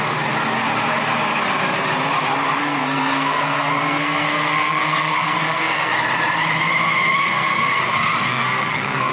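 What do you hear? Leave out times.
Small front-wheel-drive compact race cars running laps on a paved oval, their engines rising and falling in pitch as they pass, with tyres squealing at times in the turns.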